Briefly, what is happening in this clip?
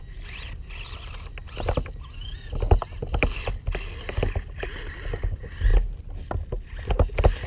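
Losi Micro 1:24 rock crawler crawling over rocks and gravel: its small electric drive whirs while its tyres and chassis clatter on the stones in irregular clicks and knocks.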